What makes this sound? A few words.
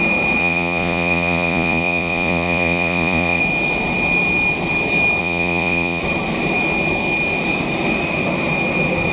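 jet airliner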